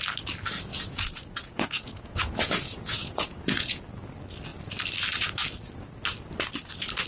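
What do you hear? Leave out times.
A cat tearing at a corrugated cardboard scratching pad: a few single ticks.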